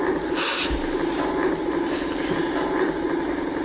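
Opening of a rap track being played back: a steady low hum like a car's cabin with the engine idling, with a short burst of hiss just under a second in.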